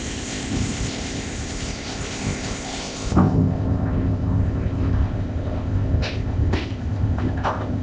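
Kitchen faucet running as hands are rinsed, a steady hiss that cuts off about three seconds in. A few short rustles and clicks follow as paper towels are pulled from the holder.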